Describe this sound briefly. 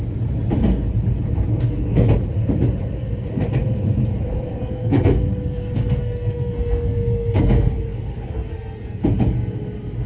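Nagano Electric Railway 1000 series (ex-Odakyu 10000 series HiSE Romancecar) electric train running, heard from inside the passenger cabin: a steady low rumble with irregular clicks of the wheels over rail joints.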